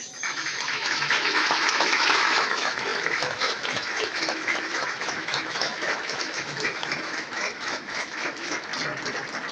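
Audience applauding. The clapping starts about half a second in, is loudest shortly after, then eases off gradually.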